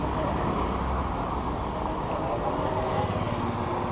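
Steady city road traffic with a loud low rumble, heard from an electric scooter moving along a bike lane.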